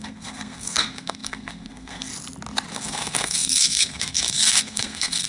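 Plastic blister packaging of a Pokémon card pack being handled, with a sharp click about a second in, then the booster pack's foil wrapper being torn open, crackling from about three seconds in.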